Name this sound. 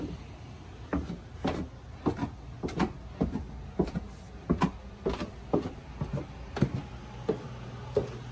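footsteps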